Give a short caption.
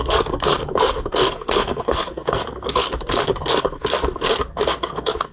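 Socket driver turning the centre bolt of a Homelite Super XL chainsaw's recoil starter pulley.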